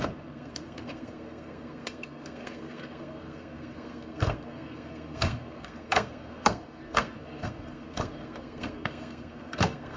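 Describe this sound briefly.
Hands squishing and kneading a borax-activated clear-glue slime that has gone foggy white.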